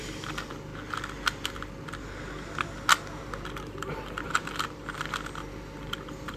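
A 3x3 Rubik's cube being turned by hand, its plastic layers clicking and clacking in quick, irregular twists as a second-layer edge-insertion algorithm is run. One clack about three seconds in is louder than the rest.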